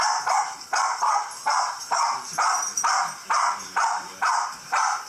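West Highland white terrier barking in a fast, even string, about two to three sharp barks a second.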